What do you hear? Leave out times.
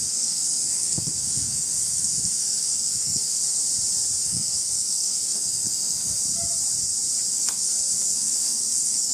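Steady high-pitched drone of insects.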